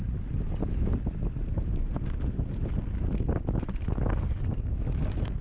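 Wind rushing over the microphone as a mountain bike descends a dirt trail, with frequent short knocks and rattles from the bike over the bumpy ground.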